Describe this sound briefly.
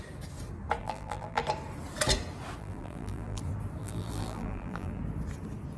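Handling noise from small parts.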